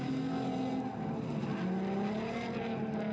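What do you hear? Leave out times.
Drift cars' engines revving up and down over and over as they are driven sideways, with tyre squeal beneath.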